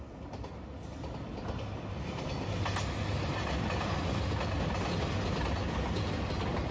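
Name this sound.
diesel train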